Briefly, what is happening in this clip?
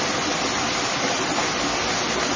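A few soft bumps.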